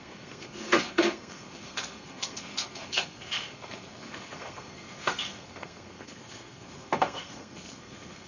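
Scattered light clicks and knocks at irregular intervals, the loudest a pair about half a second in and another near six and a half seconds in, from someone moving about and handling objects.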